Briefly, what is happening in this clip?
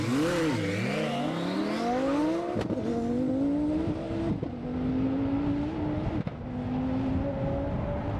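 Two sports cars, a Lamborghini Gallardo and a Nissan GT-R, launch from a standing start and accelerate hard side by side.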